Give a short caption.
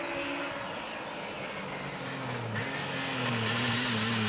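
Rally car engine revving hard, its pitch climbing and dropping back again and again as it changes gear.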